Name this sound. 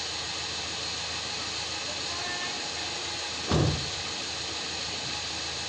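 background noise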